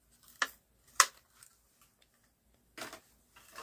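Small hard objects being handled: two sharp clicks about half a second apart near the start, then two softer rattling knocks about three seconds in.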